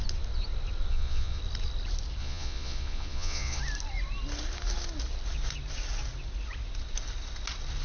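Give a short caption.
Outdoor ambience.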